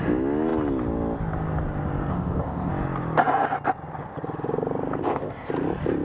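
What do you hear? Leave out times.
Moped's small two-stroke engine revving up and down during a wheelie.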